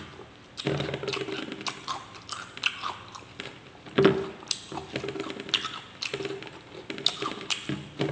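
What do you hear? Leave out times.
A person chewing a mouthful of rice and egg close to the microphone: wet smacking and crackling mouth sounds in uneven bursts, with short low hums of "mm" in between.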